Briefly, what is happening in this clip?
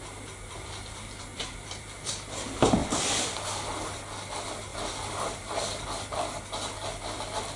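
A paintbrush dabbing and stroking a white coating onto a model railway layout.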